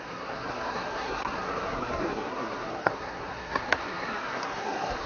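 Sea surf washing over a rocky shoreline: a steady rush, with a few faint clicks about three and four seconds in.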